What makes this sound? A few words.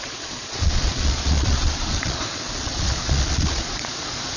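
wind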